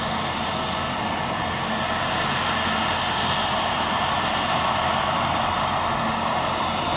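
Jet airliner engines running with a steady rushing noise and a faint steady whine, swelling slightly in the middle.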